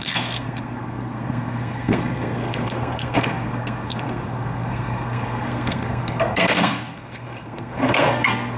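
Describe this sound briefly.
A piston with new rings on its connecting rod being handled and turned by hand to set the ring gaps, giving a few short metallic scrapes and clicks with quiet between them.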